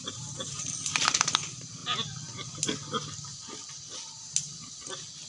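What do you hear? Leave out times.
Native pigs grunting in short, scattered calls among clicks and knocks.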